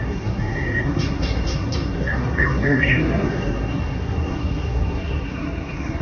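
Caged songbirds chirping: a short note, then a quick run of chirps one and a half to two and a half seconds in, followed by a thin, high, drawn-out whistle.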